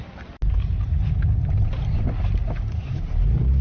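A hand brushing over the camera microphone, then after an abrupt cut about half a second in, a steady low rumble of a car heard from inside its cabin.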